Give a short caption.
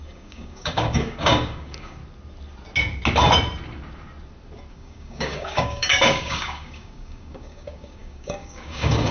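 A string of separate knocks and clinks, each ringing briefly.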